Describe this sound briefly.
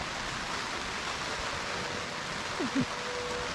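Rain falling in a steady hiss.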